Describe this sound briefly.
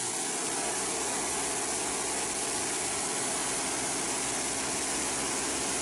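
A one-third-scale 1913 80 hp Le Rhône rotary engine, running on gasoline and castor oil, catches as soon as its propeller is swung by hand and runs steadily at full throttle.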